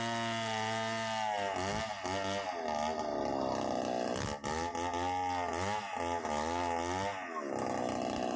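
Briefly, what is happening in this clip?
Two-stroke chainsaw at high revs ripping lengthwise through a felled acacia log, its engine pitch wavering as the chain bogs and frees in the cut.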